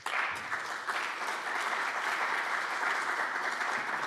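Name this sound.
applause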